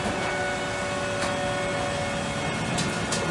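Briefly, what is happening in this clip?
Slow-moving track-renewal work train carrying concrete sleepers passing close by.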